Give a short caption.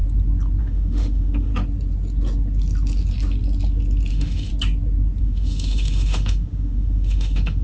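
Close-miked mouth sounds of a person eating thick yoghurt off a fork.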